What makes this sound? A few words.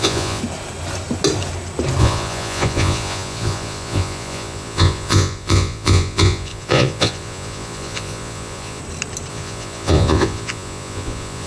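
cooking pot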